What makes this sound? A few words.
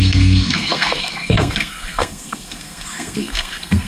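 trolling motor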